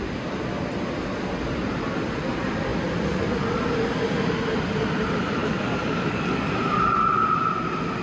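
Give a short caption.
Seoul Subway Line 9 train running into the station and slowing to a stop, heard through closed platform screen doors: a steady rolling rumble with a falling whine as it slows, and a brief squeal.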